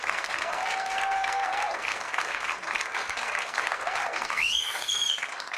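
Audience applauding and cheering, with a long held shout about a second in and a high rising whoop about four and a half seconds in.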